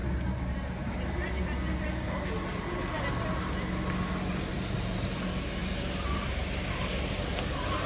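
Floor scrubbers running, among them a Nilfisk Liberty robotic scrubber: a steady low machine drone with a hum that fades in the middle and returns near the end.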